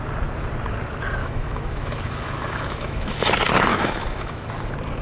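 Ice skate blade scraping across clear lake ice in one loud hissing stroke about three and a half seconds in, over a steady low rumble of wind on the microphone.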